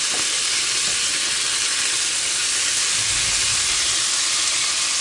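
Beef steaks searing in hot oil and butter with garlic cloves in a frying pan: a steady, loud sizzle. One steak is turned over with tongs, with a dull low bump a little past three seconds in.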